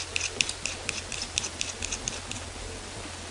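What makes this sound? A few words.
zeroing adjuster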